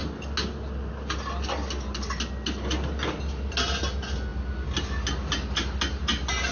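Hammer blows on steel formwork and pipe props, irregular sharp metallic clinks and knocks, over a steady low hum.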